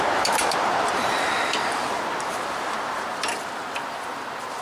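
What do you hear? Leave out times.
Scattered sharp metallic clicks and taps as locking pliers work the rear caliper's parking brake lever and its cable, over a steady background hiss.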